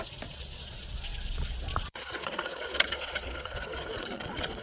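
A steady hiss, then after a sudden cut, a child's small bike with training wheels rolling and rattling over asphalt, with many scattered clicks.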